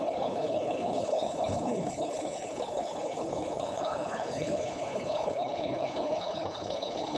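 Crowd chatter filling a busy hall, with a faint high whine that rises in about one and a half seconds in, holds, and fades out about three seconds later.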